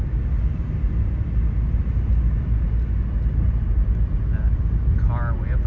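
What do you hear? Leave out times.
Steady low rumble of a car driving along a paved road, heard from inside the cabin.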